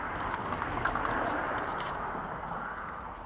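Tyre noise from a car passing on the road over the bridge, swelling about one and a half seconds in and then fading. Light clicks and scrapes come from the rope being handled against the concrete railing.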